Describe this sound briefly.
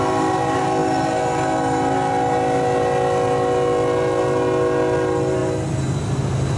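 CSX freight locomotive's multi-note air horn sounding the standard grade-crossing warning.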